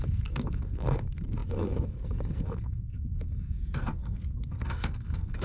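Wind rumbling on the microphone, with scattered light clicks and knocks.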